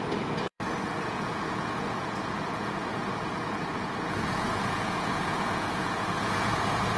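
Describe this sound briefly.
Diesel railcar running, a steady engine drone under wheel and track noise.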